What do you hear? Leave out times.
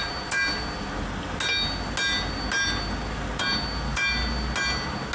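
A hand hammer strikes red-hot spring steel on an anvil, setting a forge weld in a billet.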